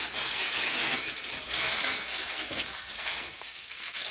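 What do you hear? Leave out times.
Thin clear plastic bag crinkling and crumpling in irregular handfuls as it is unwrapped from a bidet seat's power cord and plug.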